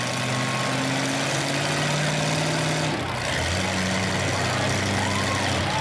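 Engines of demolition derby cars idling and running, a steady low drone that shifts lower about halfway through.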